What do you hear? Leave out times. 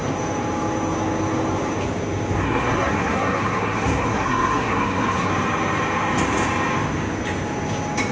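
Daewoo Puma 12L-B CNC lathe running with a steady mechanical hum.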